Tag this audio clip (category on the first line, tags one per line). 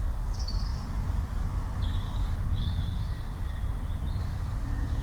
Soundscapes > Nature
meadow
nature
phenological-recording
alice-holt-forest